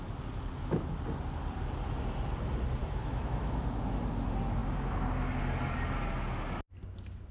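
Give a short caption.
Road traffic passing.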